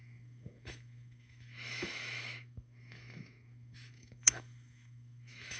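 A person breathing close to the microphone: two breaths about three and a half seconds apart, over a low steady hum, with one sharp click about four seconds in.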